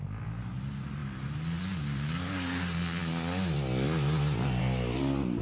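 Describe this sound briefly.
Dirt bike engines revving hard and easing off again and again, the pitch rising and falling with each twist of the throttle as the bikes climb a steep dirt hill under load.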